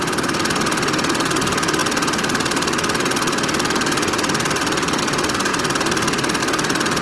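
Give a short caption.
Film projector running: a steady, unchanging mechanical whir.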